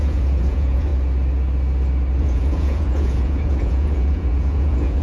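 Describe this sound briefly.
A Mercedes-Benz OM926 six-cylinder turbo-diesel in an OH1830LE bus, heard from inside the cabin as the bus pulls away.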